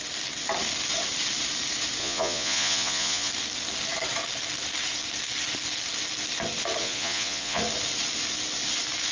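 Ground beef and onions sizzling in a pot for taco meat, the onions sweating down, while a utensil stirs the mix and knocks sharply against the pot a few times.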